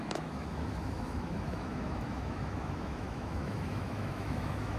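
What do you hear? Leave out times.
City street traffic.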